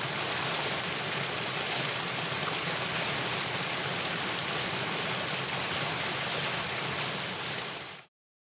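Small stream waterfall pouring over a granite ledge: a steady rush of water that fades out quickly near the end.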